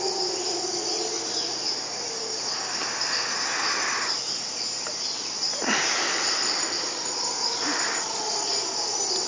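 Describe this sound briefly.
A steady, high-pitched chorus of insects.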